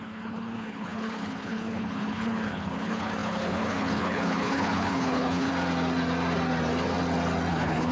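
Small van's engine running steadily as the vehicle drives toward the listener and past, growing louder as it comes closer.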